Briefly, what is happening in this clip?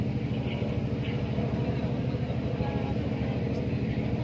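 Steady drone of a passenger boat's engine, heard first from inside the cabin.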